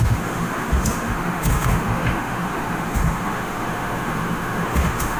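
Computer keyboard keys clicking in a few scattered keystrokes, over a steady background hiss and low hum.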